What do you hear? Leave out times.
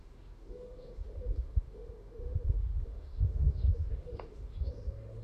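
Garden birds chirping and singing throughout.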